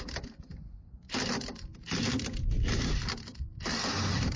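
Cordless impact wrench hammering in four or five short bursts on the alternator pulley of a Subaru BRZ/Toyota GR86, breaking the pulley loose.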